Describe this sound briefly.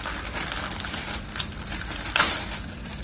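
Tissue paper rustling and crinkling as hands unfold it inside a gift box, in a series of uneven bursts.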